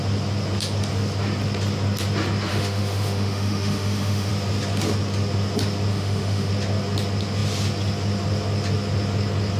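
Steady low mechanical hum, with a few faint clicks and scratches as fingers pick at the packing tape on a cardboard parcel.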